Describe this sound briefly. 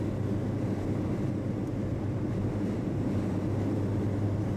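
Car engine and road noise heard from inside the cabin while driving at a steady speed.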